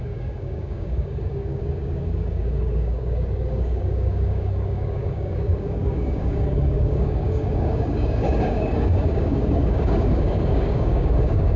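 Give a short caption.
C14 metro car's traction motors running under the floor, with wheel and track rumble and a few knocks, growing steadily louder.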